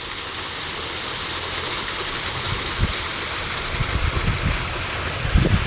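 Water gushing and splashing onto rocks at a concrete culvert outlet: a steady rushing hiss. Some low rumbling comes in near the end.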